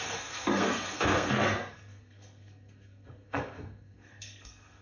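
Someone rummaging in a kitchen cupboard: rustling, with two loud knocks about a second in, then a single sharp click like a cupboard door shutting about three and a half seconds in.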